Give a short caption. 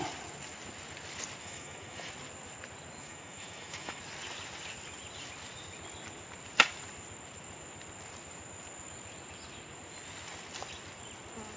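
Insects chirring in a steady, high-pitched drone, with a few scattered light clicks.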